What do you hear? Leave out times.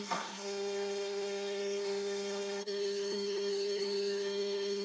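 Hydraulic press brake's pump motor humming steadily while a small steel plate is bent.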